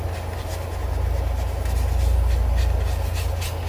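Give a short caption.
Paintbrush strokes and dabs scratching lightly on paper, faint and irregular, over a steady low hum.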